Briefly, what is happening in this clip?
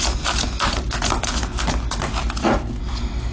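A tarot deck being shuffled and handled: a quick run of papery clicks and snaps of cards against each other.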